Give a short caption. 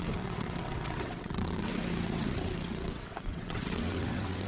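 Honda C90's small single-cylinder four-stroke engine running under way on a rough trail, its pitch rising several times as it is revved and pulls through the gears.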